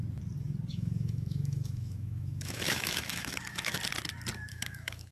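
Dry leaves rustling and crackling in the nest litter around newborn puppies, starting about halfway through over a steady low hum. All sound cuts off abruptly near the end.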